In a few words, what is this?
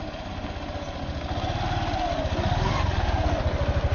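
motorcycle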